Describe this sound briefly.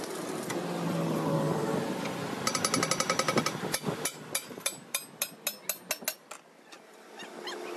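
Steel being hammered on a truck axle beam.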